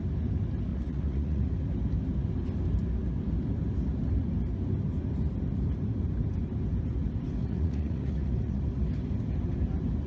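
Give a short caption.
Steady low rumble of an Airbus A321-200's jet engines and the air rushing past the fuselage, heard inside the passenger cabin during the climb after take-off.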